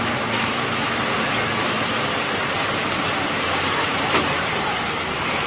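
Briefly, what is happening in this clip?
A Case IH pulling tractor's engine running at low speed after its pull, a steady low hum under open-air noise.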